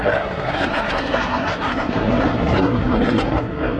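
Saab J35 Draken jet fighter flying past, with the steady, loud rushing noise of its turbojet engine.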